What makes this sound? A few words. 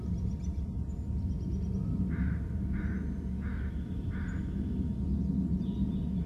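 crow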